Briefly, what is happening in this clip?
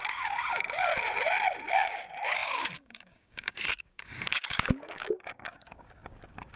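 Underwater noise picked up by a GoPro in its waterproof housing.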